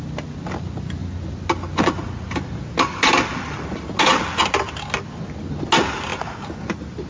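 Socket wrench tightening engine mount bolts: a run of sharp metallic clicks and clanks, some in quick clusters, loudest in the middle, over a low steady hum.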